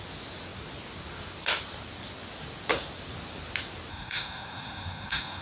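Bonsai scissors snipping shoots and leaves off a bald cypress: five sharp snips spread over a few seconds, the first the loudest.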